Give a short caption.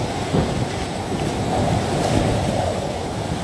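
Hurricane eyewall wind with wind-driven rain, buffeting the microphone: a continuous rush that swells slowly.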